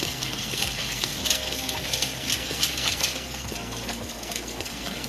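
Metal wire shopping cart rattling and clicking as it is pushed across a hard store floor, over a steady low hum.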